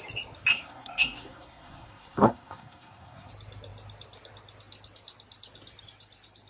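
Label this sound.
knock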